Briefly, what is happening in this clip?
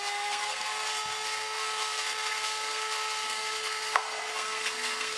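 Yonezawa battery-operated tin space robot car toy switched on.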